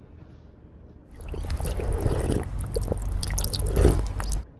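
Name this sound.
drinking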